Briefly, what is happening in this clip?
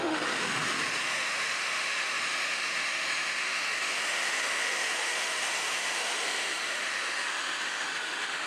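Power tools running.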